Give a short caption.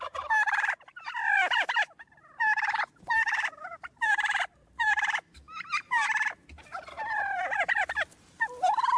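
Turkey toms gobbling over and over.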